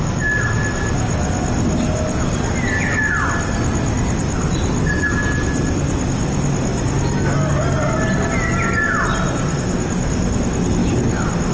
Soundscapes > Urban
Dawn chorus and sunrise in a Filipino suburb. I made this recording at about 5:15AM, from the terrace of a house located at Santa Monica Heights, which is a costal residential area near Calapan city (oriental Mindoro, Philippines). One can hear the atmosphere of this place during sunrise, with some crickets, dawn chorus from local birds that I don’t know, roosters and dogs barking in the distance, as well as distant traffic hum, and few vehicles passing by in the surroundings. At #4:02, the cicadas start to make some noise, and at #14:17, the bell from the nearby church starts ringing. Recorded in July 2025 with a Zoom H5studio (built-in XY microphones). Fade in/out applied in Audacity.